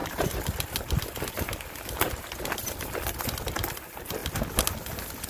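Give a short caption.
A few faint bird chirps.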